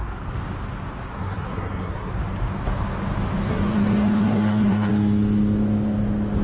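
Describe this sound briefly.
A motor vehicle passes close by.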